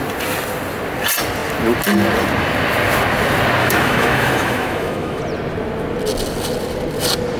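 Two sharp knocks about a second apart from hands working the net fittings on a metal goalpost, the second with a brief metallic ring, over steady background noise.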